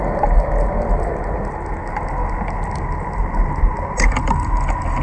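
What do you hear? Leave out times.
Muffled underwater sound picked up by an action camera in its waterproof housing.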